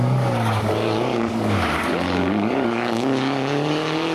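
Rally car engine under hard acceleration, its pitch dropping about half a second in, then climbing with revs, with a short dip near the end before it climbs again.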